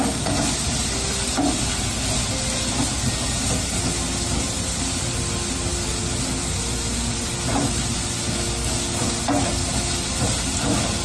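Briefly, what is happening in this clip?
Diced zucchini, carrots and onions sizzling steadily as they sauté in a frying pan over a gas flame. They are being stirred, and a spatula scrapes and knocks against the pan now and then.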